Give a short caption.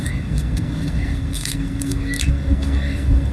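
A small packet holding a new valve stem seal being torn open and handled, its wrapper crackling with sharp snips and clicks.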